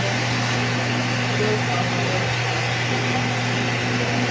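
Steady low hum with an even hiss: room tone, with no distinct event.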